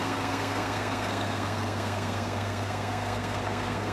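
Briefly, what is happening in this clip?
Heavy construction machine's engine running steadily.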